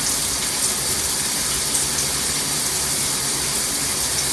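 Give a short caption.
Shower head spraying water in a tiled shower: a steady, even hiss, strongest in the high range, with no change throughout.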